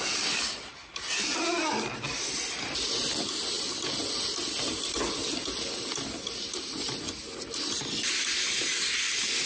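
A paper towel rubbing over the carved twisted stem of a wooden goblet, wiping on a finish by hand, with a few small clicks along the way. The rubbing gets brighter and hissier near the end as the towel is bunched against the wood.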